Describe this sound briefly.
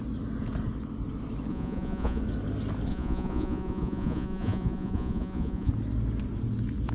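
A steady, loud, low drone of a running engine, unchanging throughout.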